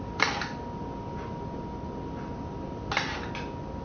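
A metal spoon scraping and clinking against a small stainless steel saucepan as glaze is scooped out, in two short bursts: one about half a second in and one about three seconds in.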